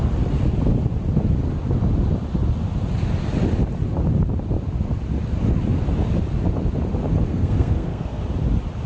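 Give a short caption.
Strong wind buffeting the microphone in uneven gusts, over the wash of choppy waves breaking on a sandy shore.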